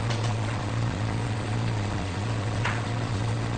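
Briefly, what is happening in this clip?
Long beans and pork simmering in a little water in a nonstick wok, a soft steady bubbling with a few sharp pops, over a steady low hum.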